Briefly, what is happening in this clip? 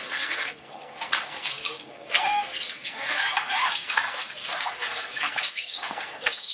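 Water splashing and sloshing in a large stainless steel basin as a baby monkey is bathed by hand. The splashing comes in irregular bursts.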